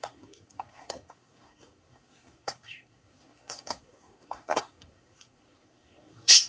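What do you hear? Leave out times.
Fired clay pot pieces bitten and crunched close to the microphone: sharp, crisp cracks coming irregularly.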